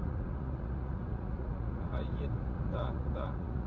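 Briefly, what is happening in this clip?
Steady road and engine noise inside a car cruising on a highway, a loud even rumble with no change in pitch.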